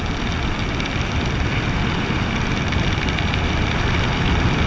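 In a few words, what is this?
wind noise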